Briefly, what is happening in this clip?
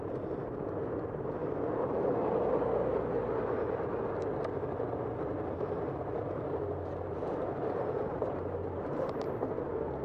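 Steady wind and road noise from a camera on a moving bicycle, with city traffic running along the street and a few faint ticks.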